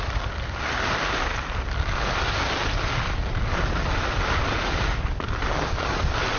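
Wind buffeting the microphone during a fast downhill ski run, with the skis hissing and scraping over snow in surges that swell and fade every second or two.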